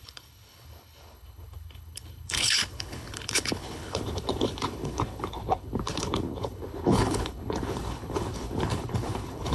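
Hands working at an RC truck's wheel and large rubber tire close to the microphone: scattered clicks, scrapes and rubbing, starting about two and a half seconds in after near silence.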